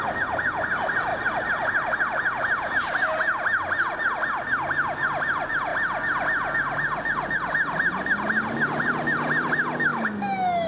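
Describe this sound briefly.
Emergency vehicle sirens on passing police cars.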